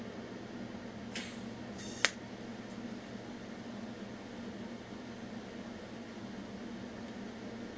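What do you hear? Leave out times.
TIG welder running an arc on thin mild steel and stainless sheet, a steady electrical hum throughout.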